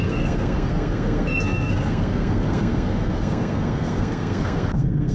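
Train running: a steady low rumble with two brief high squeals in the first two seconds and a few light clicks.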